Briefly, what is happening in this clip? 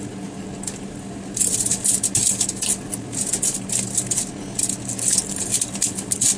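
Close-up eating sounds: chewing and crunching crispy fried tilapia, with fingers picking at the fish, giving irregular clusters of sharp little crackles. A low steady hum runs underneath.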